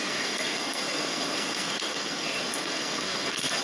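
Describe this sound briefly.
Steady rush of wind on the microphone, broken by a few sharp clicks.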